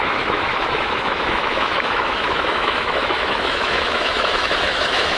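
Steady rushing of irrigation water flowing through the furrows of a flood-watered field.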